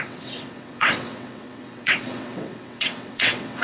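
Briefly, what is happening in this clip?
Chalk writing on a blackboard.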